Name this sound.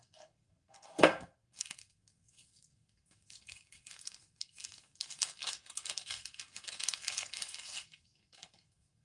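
plastic bag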